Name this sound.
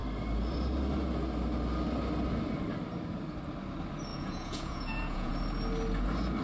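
garbage truck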